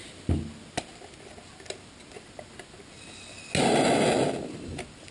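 Propane torch lighting: a sharp pop almost four seconds in, then the rush of the flame, fading over about a second to a low flame. A few faint clicks come before it.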